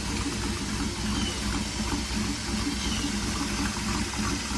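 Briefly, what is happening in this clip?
2007 Ford Taurus SE's 3.0-litre V6 idling steadily after a cold start, with no hiss of a vacuum leak, which the owner finds all good.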